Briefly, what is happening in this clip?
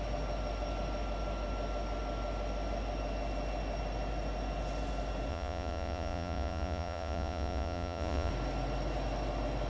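EMD SD70ACE diesel-electric locomotive running steadily at high idle, its big diesel giving a constant drone with a steady high whine over it.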